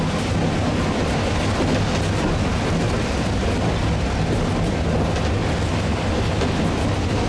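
Tosaden streetcar running by on a wet street: a steady low rumble, with faint scattered ticks over it.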